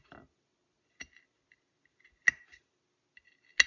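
Kitchen knife cutting chili peppers on a ceramic plate: about five sharp clicks of the blade tip striking the porcelain, irregularly spaced, each with a brief ring.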